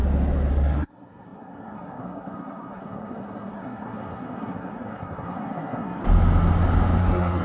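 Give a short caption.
Battery-electric Mercedes EQS SUV driving on the road: steady tyre rumble and road hiss with no engine note. The sound changes abruptly several times between recordings.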